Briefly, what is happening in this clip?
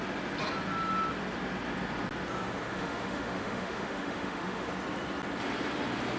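Steady din of boat engines running on a busy river.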